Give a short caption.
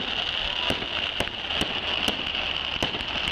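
Fireworks display going off.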